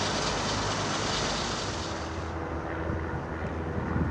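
Diesel engine of a construction machine running with a steady low hum, under a broad rushing noise that dies away about two and a half seconds in.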